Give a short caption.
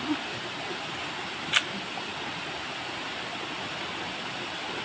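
Waterfall pouring into a rocky pool: a steady, even rush of falling water.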